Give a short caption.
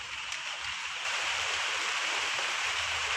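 Steady rain hissing onto the water of a flowing canal and the grass along its bank.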